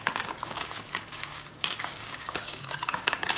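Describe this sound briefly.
Plastic packing wrap and a cardboard box crinkling and rustling as a rack of Keihin FCR flat-slide carburetors is unpacked. Irregular small clicks and clinks come from the metal carburetor bodies being handled and set down.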